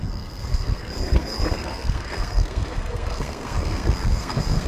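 Wind buffeting the microphone over water lapping at the fishing spot, a rumbling, uneven noise with a faint steady high tone above it.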